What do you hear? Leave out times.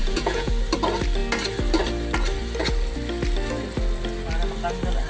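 Chopped ginger sizzling as it fries in oil in an aluminium pot, with a metal spoon stirring and clinking against the pot many times.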